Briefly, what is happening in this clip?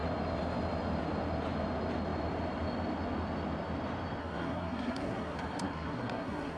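Diesel-electric road-switcher locomotive, Union Pacific 1997, running as it rolls slowly through the yard, a steady engine drone with a few light clicks.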